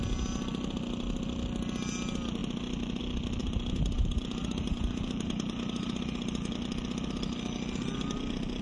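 Evolution .52 two-stroke glow engine of an RC model airplane buzzing steadily in flight, its tone climbing in pitch near the end.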